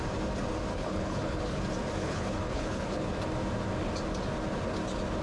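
Steady rushing airflow and jet engine noise heard inside an airliner's cockpit, low over the runway just before touchdown.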